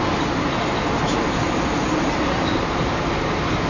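Steady low rumble of a vintage electric tram standing at a stop, mixed with street traffic noise.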